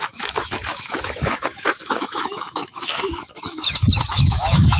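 Quick light taps of footballs against feet and scuffing steps on a dirt pitch during a cone-dribbling drill. About four seconds in, a low rumble sets in.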